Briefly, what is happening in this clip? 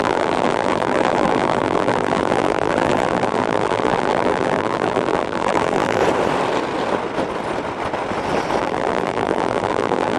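Wind rushing over the microphone of a camera on a moving motorcycle, mixed with the bike's engine and tyre noise.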